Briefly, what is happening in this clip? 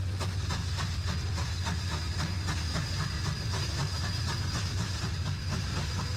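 Train behind a 1927 Baldwin 2-8-0 Consolidation steam locomotive rolling over track and switches.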